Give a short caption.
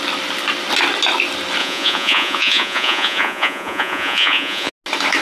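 Mussels and shrimp being stirred with a spatula in a hot pan: irregular clacks of mussel shells knocking against each other and the pan over a steady sizzle.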